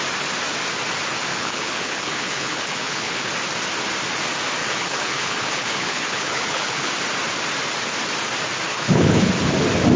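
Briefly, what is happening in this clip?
Steady rain falling on a concrete path and plant pots.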